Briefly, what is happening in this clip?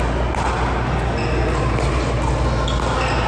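About six short, sharp clicks at irregular intervals over a steady hum and faint background voices in a large room.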